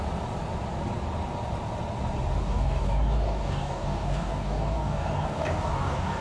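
Road traffic: a steady rumble of passing vehicles, with a heavier vehicle swelling past about three seconds in. A few light clinks near the end.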